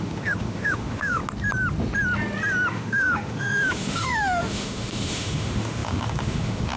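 Shiba Inu puppy whimpering: a quick run of short, high whines that each slide down in pitch, ending with one longer whine that falls further, a little over four seconds in.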